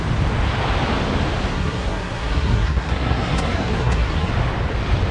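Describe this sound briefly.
Ocean surf washing on the shore, swelling and easing a couple of times, over a steady low rumble of wind buffeting the microphone.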